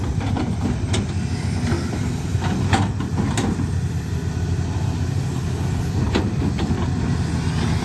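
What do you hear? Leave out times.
Hydraulic excavator's diesel engine running steadily, with a few sharp knocks scattered through it.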